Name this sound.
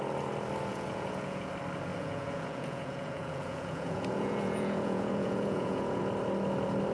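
powerboat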